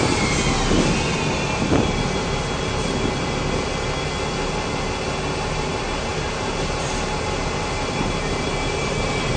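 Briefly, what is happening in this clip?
Inside a city bus on the move: steady engine and tyre noise.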